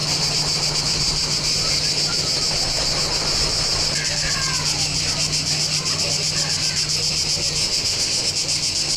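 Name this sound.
cicada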